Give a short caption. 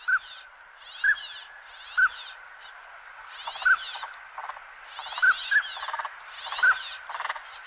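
Northern pintail ducks calling.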